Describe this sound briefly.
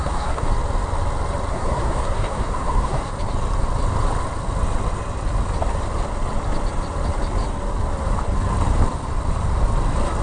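Yamaha XTZ 150 motorcycle's single-cylinder four-stroke engine running steadily under way, with a constant low rumble.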